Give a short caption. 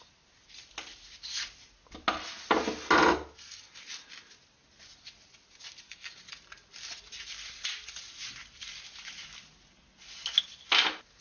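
Old dried wooden handle scales cracking and crumbling as they are pried off a rusted knife tang by gloved hands, with rust flakes scraping and crackling. The sounds come in irregular bursts.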